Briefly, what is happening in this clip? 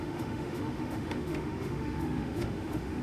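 Ride tractor vehicle running steadily as it travels along the ride route, a continuous low mechanical drone.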